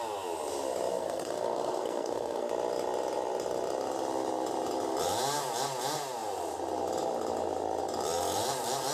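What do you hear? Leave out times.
Petrol chainsaw cutting tree limbs, running at high revs under load.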